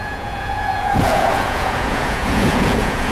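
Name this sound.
train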